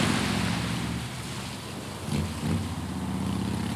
S W Coast Path, Swanage, UK - Swanage Beach Walking Meditation
A walking meditation along the seashore, back and forth between the groynes on this stretch of Swanage beach. Recorded on a Tascam DR-05 using the on-board coincident pair of microphones.